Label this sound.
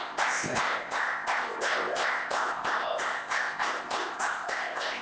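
crowd clapping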